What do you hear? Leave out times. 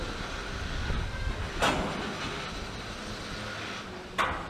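Freight train of covered hopper cars rolling past.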